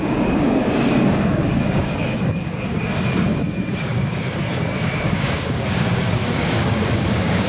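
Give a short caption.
Twin turbofan engines of a FedEx Boeing 767 freighter at climb-out power just after takeoff: a loud, steady jet roar with a high whine that slowly falls in pitch.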